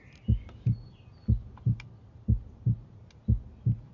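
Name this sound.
heartbeat pulse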